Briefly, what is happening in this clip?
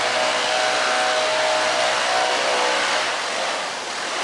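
A motor running steadily with a low hum under a rushing noise.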